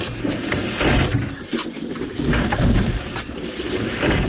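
Scattered light clicks and knocks of plates, pots and utensils being handled during a meal on a wooden boat deck, with a few dull thumps, the loudest about three seconds in.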